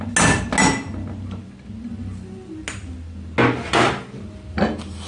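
A metal spoon clinks against a stainless-steel cezve with sharp, ringing metallic strikes: two about a second in, then three more about three seconds later.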